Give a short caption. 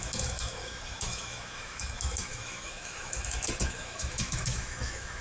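Computer keyboard keys clicking faintly as a username and password are typed, in short runs of keystrokes with pauses between.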